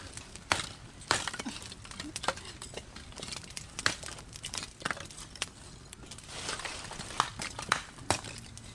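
Lumps of charcoal clinking and snapping as they are picked up and laid on a wood fire, with the fire crackling: irregular sharp clicks, a few a second.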